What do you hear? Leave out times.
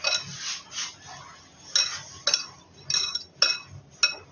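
Bangles on the mixing wrist clinking against each other and the ceramic bowl in irregular short, ringing clinks, while a hand rubs flour, semolina and oil together for dough, with soft gritty rustles between.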